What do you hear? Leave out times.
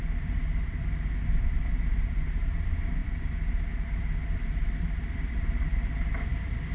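Pilot boat's engines running steadily while it holds station alongside a large ship's hull: a continuous low rumble with a steady thin whine over it, and a few faint knocks.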